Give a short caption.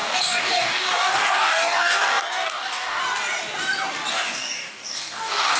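A basketball bouncing on a gym's hardwood floor during live play, with players' footfalls, and many spectators' voices talking and shouting that echo in a large hall.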